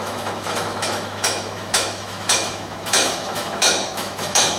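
Remote-controlled electric up-and-over garage door opening: the opener mechanism runs with a sharp clack about every two-thirds of a second, the clacks growing louder as the door rises.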